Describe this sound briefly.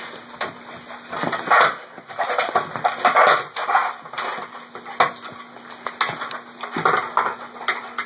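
Yellow Labrador puppy working a plastic star-shaped treat puzzle on a tile floor.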